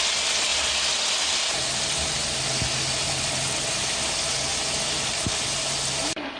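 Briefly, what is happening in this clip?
Raw chicken pieces frying in hot oil in an aluminium pot: a loud, steady sizzle that starts suddenly as the meat goes in, with a metal spoon stirring and knocking against the pot.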